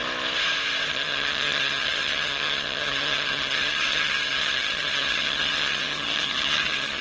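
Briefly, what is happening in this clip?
Dirt bike engine running under way, its note dipping and climbing several times with the throttle, over a steady rush of wind on a helmet-mounted microphone.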